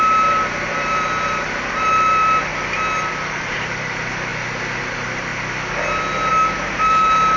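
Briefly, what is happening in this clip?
Motion alarm of an aerial work platform (boom lift) beeping over the steady hum of its engine while the basket moves, in three runs of beeps with short breaks between them.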